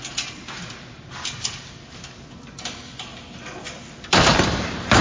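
Light knocks and clicks of stage and lighting gear being handled, then two loud bangs about a second apart, the second the louder and sharper, echoing in a large gym.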